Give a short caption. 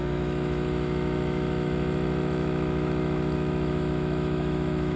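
Boat engine running steadily under way, with a deep rumble under a constant drone.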